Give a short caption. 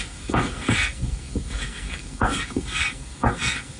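A coloured pencil scratching faintly on paper in short, irregular strokes as hair is drawn and coloured in.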